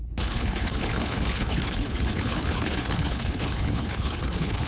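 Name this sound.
rain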